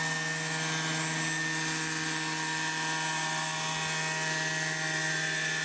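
Vario scale Dauphin radio-controlled helicopter with a petrol engine, four-blade main rotor and Fenestron ducted tail rotor, hovering low: a steady engine and rotor drone that holds an even pitch and level.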